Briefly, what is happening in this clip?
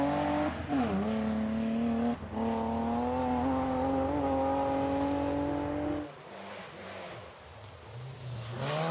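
Rally car engines on a gravel stage, the engine note climbing and dropping again and again as the car accelerates and shifts, loud as it passes close.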